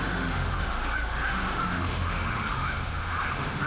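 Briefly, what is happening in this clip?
A flock of geese honking, many overlapping calls at once, over a low steady rumble.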